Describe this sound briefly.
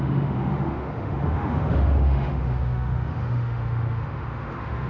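City street traffic.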